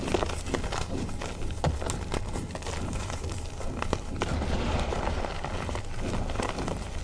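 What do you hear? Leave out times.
Hands crushing and crumbling pieces of reformed gym chalk into loose powder: a continuous crackly crunching with many small snaps and the soft rustle of powder.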